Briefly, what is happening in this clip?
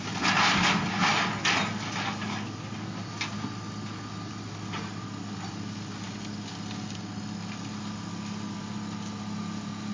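Diesel engine of a Hitachi tracked hydraulic excavator running steadily, with repeated short bursts of clatter over the first two-thirds as the machine moves into position and swings its boom.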